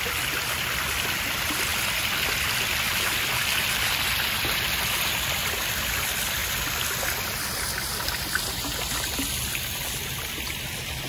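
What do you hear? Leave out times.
Small backyard pond waterfall splashing steadily over rocks into a koi pond.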